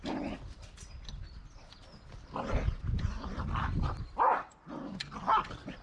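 A dog barking, a run of short separate barks that come more often in the second half.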